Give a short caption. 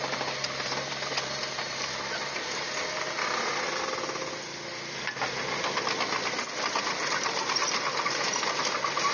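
Komatsu bulldozer's diesel engine running steadily while working, with scattered clanks.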